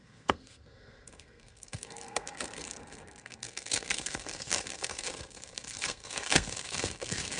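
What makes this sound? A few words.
card pack wrapper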